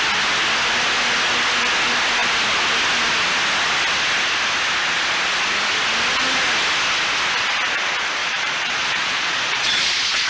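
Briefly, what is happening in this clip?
Loud, steady hiss on the onboard camera of a Reptile Dragon 1200 FPV plane in flight.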